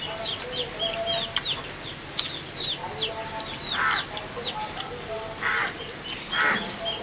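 Domestic chickens calling: rapid, high, falling peeps, several a second, with a few louder, lower calls in the second half.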